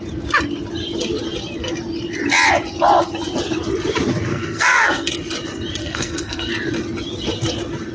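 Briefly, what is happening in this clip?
House crows cawing.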